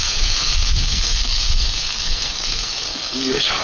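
Tuna collar and shiitake sizzling in a hot cast-iron skillet over a gas burner, a steady frying hiss that thins in the second half. Dull low bumps sound in the first two seconds.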